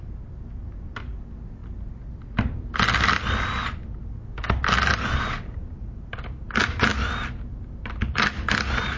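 3/8-inch drive impact gun running in four short bursts of about a second or less, loosening the bolts that hold the discharge manifold on a plastic air-operated double diaphragm pump. A few light clicks of handling come before the first burst.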